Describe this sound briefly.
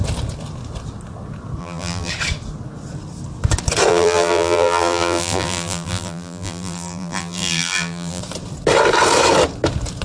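Mason's trowel scraping and spreading mortar on concrete block, packing a joint.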